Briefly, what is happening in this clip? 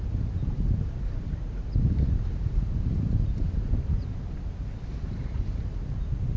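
Wind buffeting an action camera's microphone in gusts.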